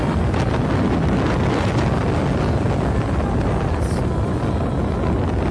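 Wind buffeting the microphone of a moving motorbike, over the steady low rumble of the ride.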